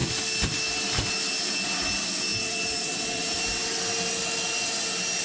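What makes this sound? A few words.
machine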